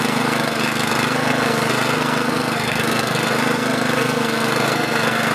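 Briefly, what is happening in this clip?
Walk-behind brush hog's small gasoline engine running steadily under load while its blade cuts through grass and brush.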